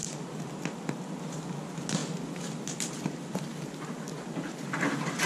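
Wood campfire crackling, with scattered sharp pops. A longer scraping, rustling noise comes near the end.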